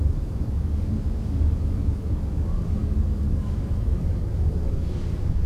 inner yard window, Piazza Cornelia Romana, Trieste, Italy - saturday night
door squeak somewhere deep inside of the house
September 2013